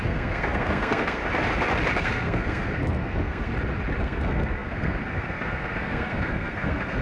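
A moving Pakistan Railways railcar heard from an open window: a steady, loud rumble of wheels running on the rails.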